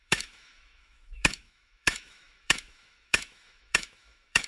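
HK G3 rifle, chambered in 7.62×51mm NATO, firing single shots in quick succession: seven sharp reports, the first two a little over a second apart, then a steady pace of about one and a half shots a second, with another shot at the very end.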